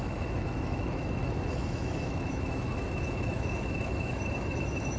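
English Electric Class 40 diesel locomotive 40106 running close by: its 16-cylinder engine gives a steady low rumble, under a continuous high whistle held at one pitch, the turbocharger whistle the class is known for.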